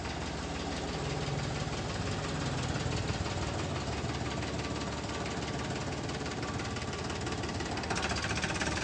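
Diesel engine of a brand-new Farmtrac 45 tractor, a three-cylinder, running steadily as the tractor is driven. It gets louder about seven and a half seconds in as the tractor pulls away.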